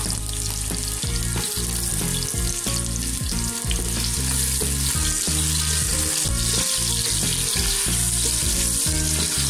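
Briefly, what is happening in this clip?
Sliced onions sizzling as they fry in hot oil in a pan.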